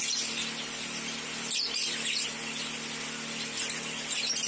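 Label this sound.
lovebird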